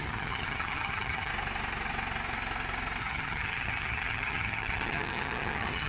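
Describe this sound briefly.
Diesel engines of a backhoe loader and a tipper truck running steadily.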